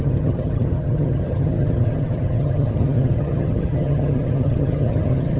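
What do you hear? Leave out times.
Small three-blade ceiling fan running steadily: a constant low motor hum with a faint, even rush of moving air.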